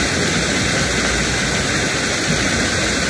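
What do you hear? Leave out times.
Steady, even outdoor background hiss with a few faint steady high tones, and no distinct individual sounds.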